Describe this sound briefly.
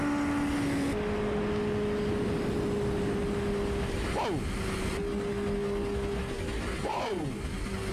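Supercharged inline-four engine of a Kawasaki Ninja H2 pulling hard from low speed.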